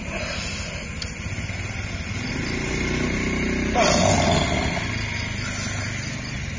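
A man in a trance groaning low and drawn out, swelling into a forceful breathy outburst about four seconds in, then dying away. A steady faint high whine runs underneath.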